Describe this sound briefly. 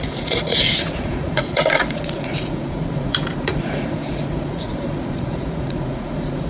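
Several light clicks and taps in the first two-thirds: brushes, their clear plastic tubes and a pair of long-nose pliers being picked up and set down on a tray.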